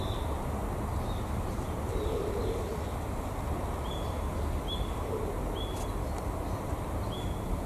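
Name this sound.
bird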